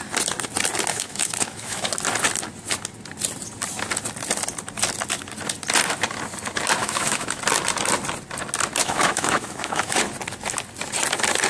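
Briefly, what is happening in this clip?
Thin plastic packaging of a stationery kit crinkling as it is handled and torn open by hand along a perforated seam, in irregular bursts with sharp crackles.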